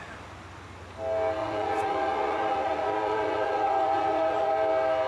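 CSX freight locomotive's air horn sounding one long, steady chord of several notes, starting abruptly about a second in, over a low rumble from the approaching train.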